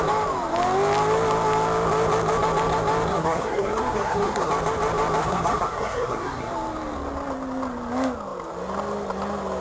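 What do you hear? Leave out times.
A rock racing buggy's engine revving up and down over and over, heard from the cockpit.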